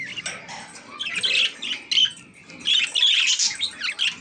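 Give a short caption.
Budgerigar warbling: a rapid, chattering stream of chirps, clicks and squawks in phrases broken by short pauses.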